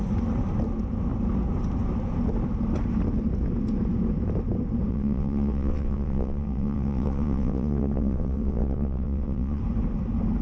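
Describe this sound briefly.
Steady wind rush and road rumble on the microphone of a camera mounted on a moving racing bicycle, riding at speed among other road cyclists.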